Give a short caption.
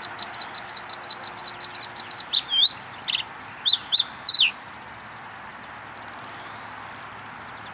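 Male bluethroat singing: bursts of fast, high repeated notes running into varied twittering phrases.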